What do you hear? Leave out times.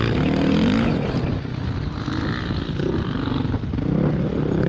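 Motocross dirt bike engine running hard under the rider, its note rising and falling again and again as the bike accelerates, shifts and backs off through the track.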